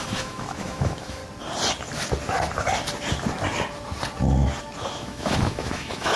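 Boxer dog making short, soft vocal sounds while pawing and climbing on a person's legs, with a low bump about four seconds in.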